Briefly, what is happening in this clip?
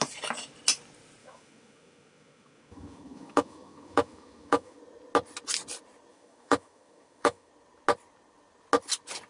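Thin wooden boards shuffled on a workbench.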